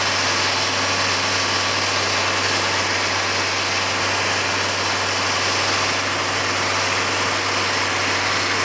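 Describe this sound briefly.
Vögele Super 1502 wheeled asphalt paver running steadily while laying asphalt, its diesel engine droning.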